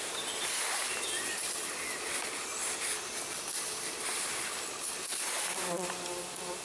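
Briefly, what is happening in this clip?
Soft rustling of a hessian sack as a live-trapped squirrel moves about inside it, in two short bouts.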